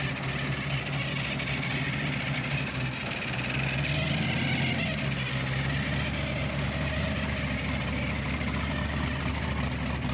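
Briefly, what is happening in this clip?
Drag-race street car engine idling steadily.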